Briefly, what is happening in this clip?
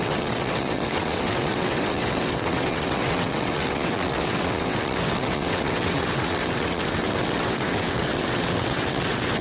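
MIG/MAG welding arc running continuously while a root pass is laid up a vertical T-joint, with 0.8 mm wire under argon-CO2 shielding gas at about 22 volts and 140 amps. The sound is steady and loud.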